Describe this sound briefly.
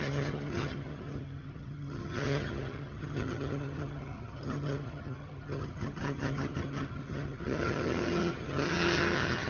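Monster truck's supercharged V8 engine revving hard again and again during a freestyle run, the pitch climbing in several sweeps between steadier running.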